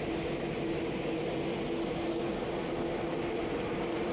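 Steady mechanical hum holding one constant pitch, over an even wash of background noise.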